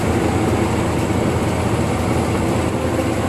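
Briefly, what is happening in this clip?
Mill machinery running with a loud, steady, dense din and a constant hum underneath.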